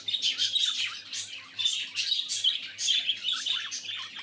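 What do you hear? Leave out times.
Male budgerigars chattering and warbling without a break, a fast jumble of squeaky notes and clicks.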